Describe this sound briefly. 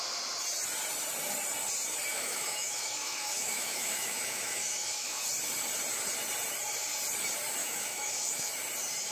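Portable benchtop table saw running, ripping a length of old pressure-treated board.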